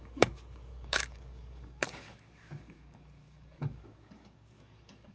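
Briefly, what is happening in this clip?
Hatchet splitting small logs into kindling on a wooden chopping block.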